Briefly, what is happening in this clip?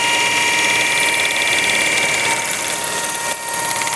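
Handheld concrete grinder (a WerkMaster Scarab head driven by a Makita angle grinder) running steadily as it polishes a concrete floor with resin diamond pads: a motor whine over a grinding hiss.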